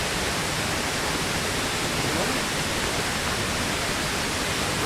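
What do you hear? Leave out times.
Steady rushing of a mountain stream, an even hiss with no breaks.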